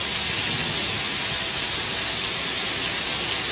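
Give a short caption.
Marinated paneer slices sizzling on a hot ridged grill pan, a steady hiss.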